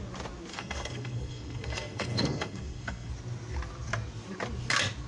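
Plastic clicks and knocks from an HP LaserJet P3015's chassis as a plastic part along its bottom is worked loose with a screwdriver and pulled off, with one loud clack about four and a half seconds in.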